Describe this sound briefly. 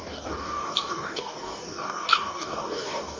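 Close-miked eating: wet chewing and lip-smacking clicks from a mouthful of khichdi, with fingers mixing soft rice in a steel bowl.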